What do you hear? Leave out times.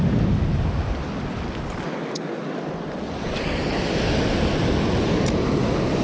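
Small surf waves breaking and washing around the shallows, with wind buffeting the microphone.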